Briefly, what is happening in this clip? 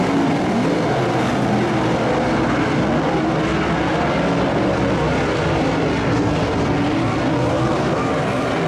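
A pack of dirt late model race cars with V8 engines running hard around a dirt oval: a loud, steady wall of engine noise whose pitch wavers up and down as the cars go through the turns and down the straights.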